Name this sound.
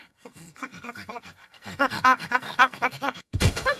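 monkey and lion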